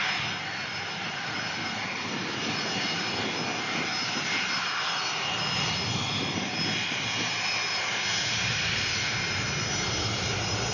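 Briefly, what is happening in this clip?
Rear-mounted turbofan engines of a Fokker twin-jet airliner running at taxi power as it rolls past: a steady jet rush with a high whine.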